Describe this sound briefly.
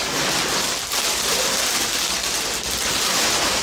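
Continuous rustling of handled shawl fabric as shawls are moved aside and picked up.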